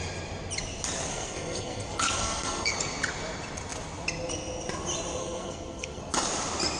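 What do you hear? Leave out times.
Badminton doubles rally.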